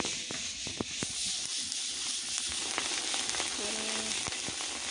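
Rice grains being roasted in hot sand in a metal pot over a wood fire for puffed rice. The stirring keeps up a steady sizzling hiss, studded with many small sharp crackles.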